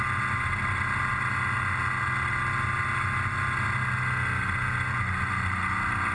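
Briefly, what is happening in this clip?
Motorcycle engine running at road speed, heard from the bike itself over steady wind and road noise.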